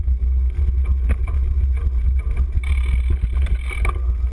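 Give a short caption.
Steady low wind rumble on the microphone of a handlebar-mounted camera on a cyclocross bike riding a leaf-covered dirt trail, with frequent clattering knocks as the bike goes over bumps.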